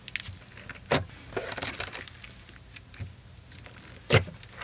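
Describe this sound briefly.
Hands kneading, pressing and stretching a thick glossy slime, giving irregular sharp pops and clicks with softer squishing between them.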